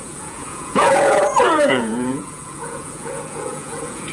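A young German Shepherd with rabies, in the paralytic stage, gives one drawn-out whining howl about a second in, sliding down in pitch over about a second and a half.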